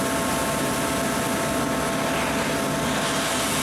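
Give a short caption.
Rosenbauer Panther 6x6 airport crash tender running steadily, engine and pump giving an even drone with several steady whining tones.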